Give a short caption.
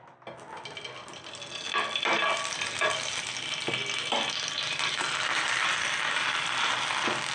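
Butter sizzling on a hot nonstick tawa as a kulcha toasts in it, with scattered clicks and knocks against the pan.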